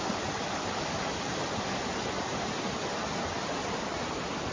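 Steady rushing of a mudflow, muddy water and debris streaming over the ground.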